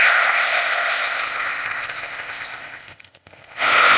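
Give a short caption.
Handheld corded electric cutting tool run in three bursts against dry date palm frond bases.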